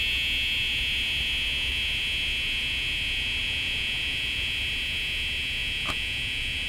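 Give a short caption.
Cicadas singing in chorus.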